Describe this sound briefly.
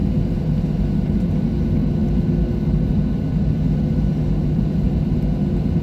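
Steady deep drone of a Boeing 737-700's CFM56-7B jet engines and airflow heard inside the cabin, with a few constant hums running through it and no change in pitch or level.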